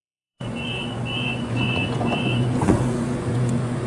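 Sydney Trains double-deck electric train standing at a platform with a steady hum. Four short high beeps of a door-closing warning sound in quick succession, followed by a single knock about three seconds in.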